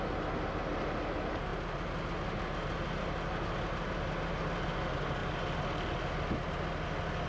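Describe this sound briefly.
ST44 (Soviet-built M62) diesel locomotive's two-stroke V12 engine running steadily.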